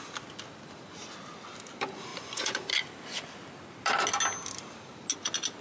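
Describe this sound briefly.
Ratchet spanner clicking and metal tools clinking while the fuel pump's mounting bolts are tightened, one small turn at a time. The clicks come irregularly, in short clusters with quiet gaps between.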